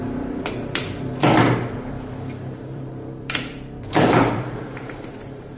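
Metal lathe with a four-jaw chuck turning slowly, a steady hum that fades away, broken by several sharp metallic knocks; the loudest comes about four seconds in and rings briefly.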